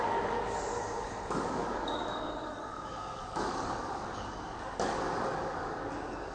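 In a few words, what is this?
tennis ball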